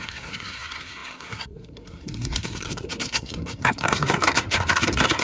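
Water swishing as a plastic colander of lightning whelks is rinsed in shallow seawater. Then a quick clatter of many clicks as the whelk shells are tipped from the colander against each other and into a plastic bucket of water.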